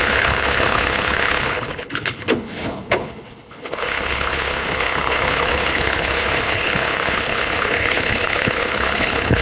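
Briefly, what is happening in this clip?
FOXSEW FX25090 CNC programmable pattern sewing machine stitching steadily.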